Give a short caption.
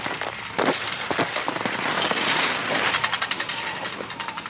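A few sharp clicks as ski boots snap into bindings.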